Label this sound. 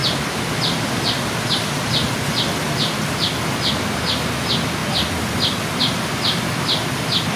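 bird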